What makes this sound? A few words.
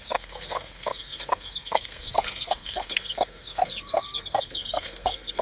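chicken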